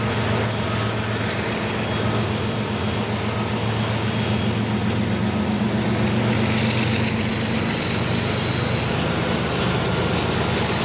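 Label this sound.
diesel locomotive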